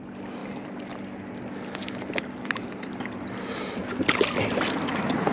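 Water sloshing and splashing against shoreline rocks, growing slowly louder, with scattered light clicks and taps from about one and a half seconds in.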